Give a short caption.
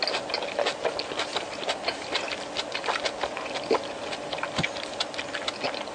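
Close-up eating sounds of braised pork intestine being bitten and chewed: many small wet clicks and smacks.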